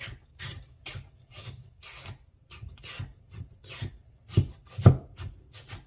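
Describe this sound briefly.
Chinese vegetable cleaver slicing stacked carrot planks into thin strips on a wooden cutting board.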